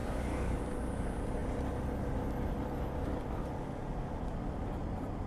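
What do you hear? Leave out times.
Motorcycle riding over an uneven poured-concrete road, heard from the rider's own microphone: a steady, loud rumble of engine and road noise.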